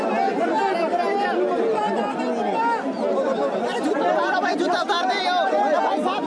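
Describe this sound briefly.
Crowd chatter: many people talking over one another at once, close around the microphone, with no single voice standing out.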